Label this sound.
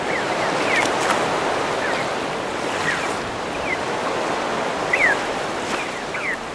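sea waves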